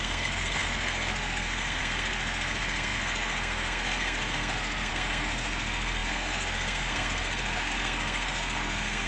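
Side-loader garbage truck's diesel engine running steadily and loudly at close range while the hydraulic arm lifts a wheelie bin, tips it into the body and lowers it again.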